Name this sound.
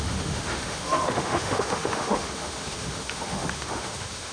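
thunderstorm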